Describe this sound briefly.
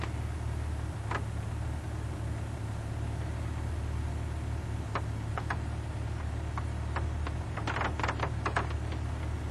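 Steady low hum inside a parked radar patrol car, with irregular light clicks and ticks.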